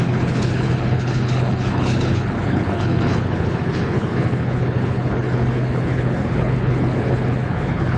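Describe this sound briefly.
Ferry's engines droning with a steady low hum on the open deck, mixed with wind buffeting the microphone and the rush of water.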